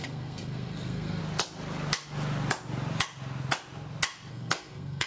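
Blacksmith's hammer striking metal in a steady rhythm, about two ringing blows a second, over a steady low hum.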